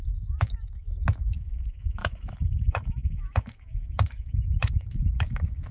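A hammer striking a block of stone, about nine sharp blows at a steady pace of roughly one every two-thirds of a second, as the stone is dressed for a wall.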